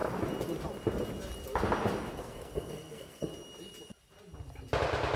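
Three heavy gunshot reports in the distance, one near the start, one about one and a half seconds in and one about four and a half seconds in. Each rolls on in a long echo that fades over a second or two.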